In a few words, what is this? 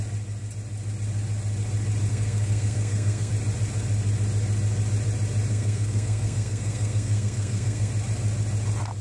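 truck engine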